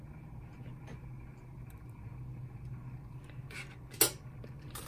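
A steady low hum in the room, with a light click about four seconds in as a brush is set down on the work table.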